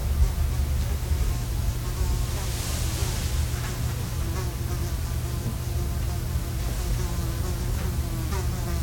mosquito - fly - mosquito
mosquito voando de noite dentro de casa. Fly at home. Night.